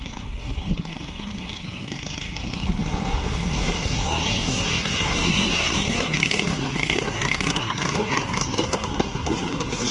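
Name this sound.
boat engine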